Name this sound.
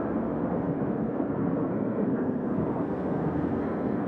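jet aircraft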